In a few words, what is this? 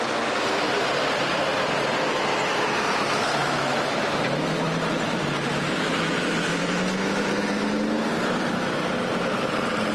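tractor engine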